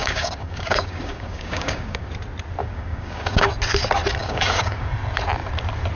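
Scattered clicks and light rustling of wires and plastic being handled at a car's under-dash fuse box, with one sharper click about three seconds in, over a faint steady low hum.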